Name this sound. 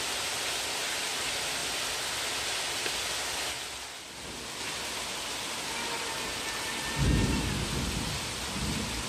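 noise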